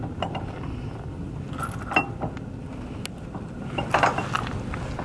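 Key turning and rattling in a solid-steel trailer coupler lock as it is fitted over the hitch: scattered small metallic clicks and jingles, with a quick cluster of them about four seconds in.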